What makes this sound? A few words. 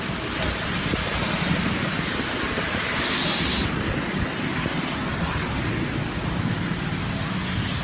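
traffic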